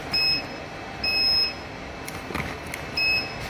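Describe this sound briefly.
Handheld induction cap sealer beeping as its head is pressed onto plastic engine-oil bottle caps.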